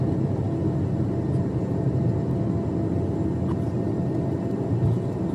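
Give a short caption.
Jet airliner engines and cabin noise heard from inside the cabin, steady, with faint constant tones.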